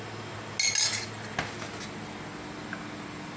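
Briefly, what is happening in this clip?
A metal spoon clinking against metal cookware.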